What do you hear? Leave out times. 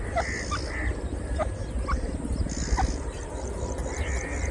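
Grey francolin calling.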